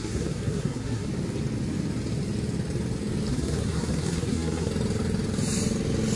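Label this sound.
engine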